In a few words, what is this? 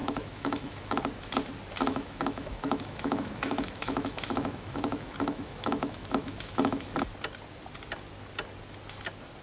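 clock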